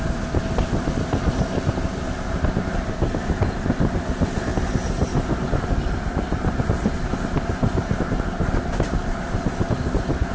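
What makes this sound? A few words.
train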